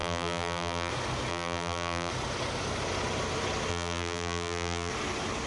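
2014 Kenworth T680 day cab's PACCAR diesel engine idling steadily.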